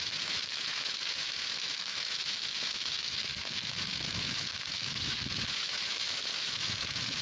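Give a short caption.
Dry prairie grass of big bluestem and switchgrass burning in a broad flame front: a loud, steady, dense crackle and hiss of flames.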